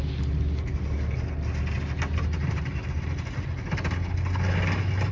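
A Polaris Ranger UTV engine running steadily in the distance as it approaches with a front snow plow. It is a low hum that grows slightly louder near the end.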